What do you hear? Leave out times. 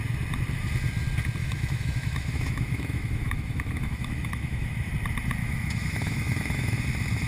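ATV engines running steadily at low throttle, a continuous low rumble.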